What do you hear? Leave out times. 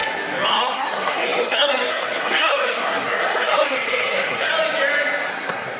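People shouting from the sidelines of a wrestling bout in an echoing gymnasium, with a few thumps of bodies hitting the wrestling mat.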